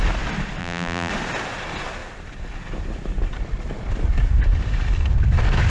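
Wind buffeting an action camera's microphone while skiing downhill, with the hiss of skis sliding over groomed snow. The rush dies down in the middle and builds up louder again near the end as speed picks up.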